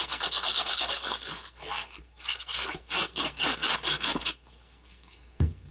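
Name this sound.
glue bottle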